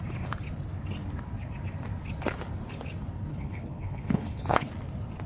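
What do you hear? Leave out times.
Outdoor ambience: a steady high-pitched insect drone.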